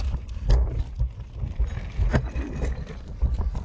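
Norco Range full-suspension enduro mountain bike riding fast down a dry, rocky dirt trail: tyres rolling and rattling over dirt and rock, with sharp clacks from the bike hitting rocks, the loudest about a second in and just past halfway. A low rumble of wind buffets the camera microphone.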